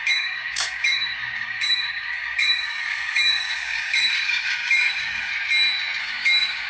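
Diesel locomotive bell from the LokSound sound decoder in an N scale Atlas GP38-2, ringing steadily at about one strike every three quarters of a second over a faint diesel engine sound. One sharp click about half a second in.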